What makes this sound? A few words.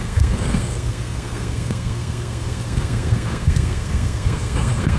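paintbrush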